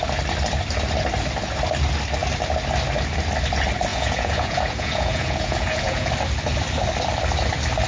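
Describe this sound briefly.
Steady rain falling on garden plants and leaves, an even hiss of drops.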